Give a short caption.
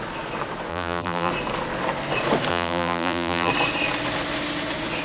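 Car driving slowly over a rough, muddy dirt lane, heard from inside the cabin.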